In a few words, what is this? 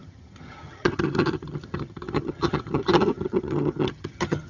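clutch stop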